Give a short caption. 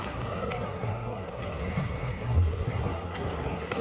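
Badminton rally: rackets striking the shuttlecock, with shoes squeaking and feet thudding on the court, echoing in a large sports hall.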